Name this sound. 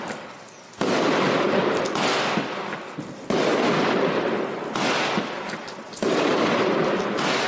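fireworks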